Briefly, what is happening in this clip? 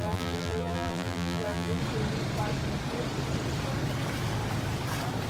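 Steady low engine hum, with faint voices of people talking in the background.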